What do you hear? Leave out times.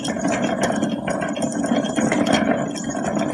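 Hand-cranked zaguri reel running.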